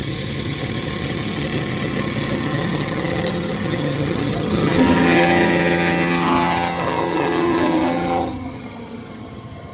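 Yak 54 model aerobatic plane's engine and propeller on the takeoff run: a rough running sound at first, then a pitched engine note that sweeps up about halfway through and holds loud and steady. Near the end the pitch falls to a lower steady tone as the plane climbs away.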